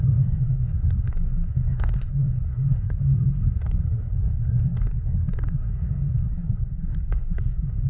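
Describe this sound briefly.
Car driving, heard from inside the cabin: a steady low rumble of engine and road noise, with occasional faint clicks and knocks at irregular times.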